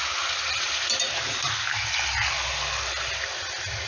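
Raw chicken pieces sizzling in hot oil on fried onions in a pan, stirred with a metal spatula. A few sharp clinks of the spatula against the pan come between one and two seconds in.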